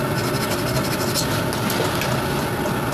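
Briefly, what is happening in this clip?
Hand file rasping in quick strokes on the gap ends of a Meehanite cast-iron piston ring, opening the ring gap to size, over a steady background hum.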